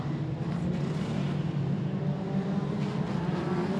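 A pack of modified sedan race cars running together at low speed in single file under caution, a steady engine rumble that grows a little louder as the field closes up for the restart.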